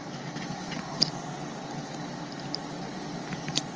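Small, faint clicks and ticks of a metal pick tool working inside a plastic three-pin quick-connect plug, probing to release the pins: one sharper click about a second in and a few lighter ticks later. A steady low hiss runs underneath.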